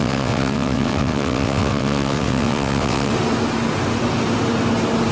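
Steady hum and fan noise from running cooling equipment, with a constant low tone and no break.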